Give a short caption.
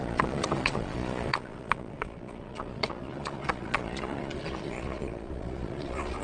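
Granite mortar and pestle pounding and grinding wet seasoning paste.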